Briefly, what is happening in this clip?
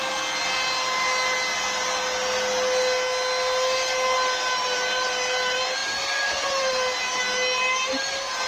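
Small hand-held trim router with a bearing-guided roundover cutter, spinning up and running with a steady high whine as it rounds over the edges of wooden boards.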